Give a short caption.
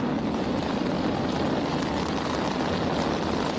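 Space shuttle launch: the main engines and solid rocket boosters give a steady, dense rumble as the vehicle climbs off the pad.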